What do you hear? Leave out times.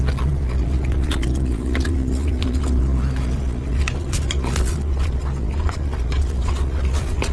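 Close-miked chewing and biting of a hamburger: many small wet mouth clicks, over a steady low hum.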